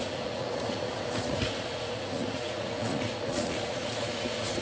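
Bissell CleanView vacuum running with a steady whine while its hose wand sucks up pistachio shells, beads and confetti from carpet. Scattered light crunches and clicks come as debris rattles up the tube.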